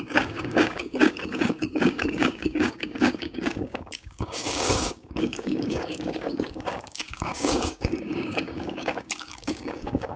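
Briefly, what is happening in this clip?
Close-miked eating of jjajang ramyun noodles with beef: wet chewing and mouth clicks, with several longer slurps of noodles.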